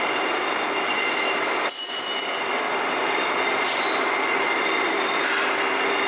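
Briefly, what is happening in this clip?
Automatic glue labeling machine for bottles running: a steady mechanical clatter from the conveyor and labeling drum, with a faint steady whine.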